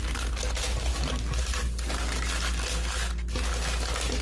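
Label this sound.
parchment paper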